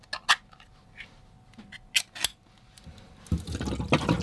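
Ring-pull tin being opened: a few sharp metallic clicks and snaps as the tab lifts and the lid tears back. About three and a half seconds in, the tin's liquid pours out and splashes through a strainer into a stainless steel sink.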